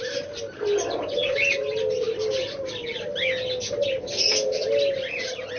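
Many diamond doves cooing together, soft low coos overlapping into an almost unbroken wavering drone, with scattered short higher chirps over them.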